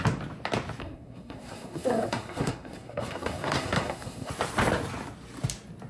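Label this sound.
plastic bag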